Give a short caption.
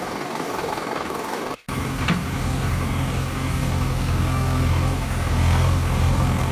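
An engine idling with a steady low hum.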